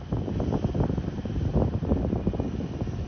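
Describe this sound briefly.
Diesel passenger train moving through the station: a steady rumble with many irregular clanks and knocks of wheels on the track.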